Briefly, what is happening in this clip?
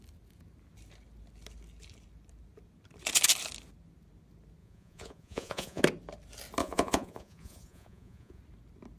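Close handling of small plastic cosmetic containers: scattered clicks and short scraping, rustling sounds as an eyeshadow compact, a nail-polish bottle and a container of foam beads are opened and emptied onto slime, with a few louder bursts among quieter taps.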